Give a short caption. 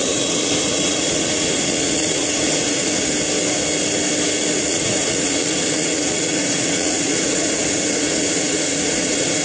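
Turbine-powered radio-controlled scale model of a CH-53 helicopter running steadily with its rotors turning: a high turbine whine holds steady over the rotor noise.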